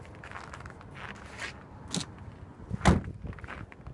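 Light handling noises and a few soft knocks, then one loud thump about three seconds in.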